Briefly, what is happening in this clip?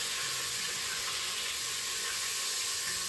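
Pork loins frying and sizzling in the inner pot of a Crockpot pressure cooker, a steady hiss as they brown.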